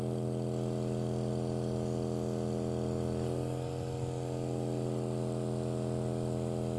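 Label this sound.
massager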